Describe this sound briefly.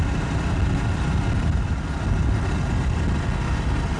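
Steady rumble of travel along a road at speed: wind and vehicle noise with a faint running-engine hum, keeping pace with a group of road cyclists.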